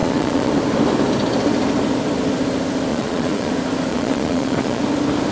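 Harley-Davidson Street Glide's V-twin engine running as the motorcycle rides along: a steady low drone that rises slightly in pitch about one and a half seconds in, over a steady hiss of wind.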